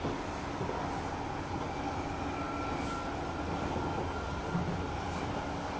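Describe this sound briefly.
Kawasaki Nippon Sharyo C751B metro train heard from inside the passenger cabin while running between stations: a steady rumble of wheels on track and running noise.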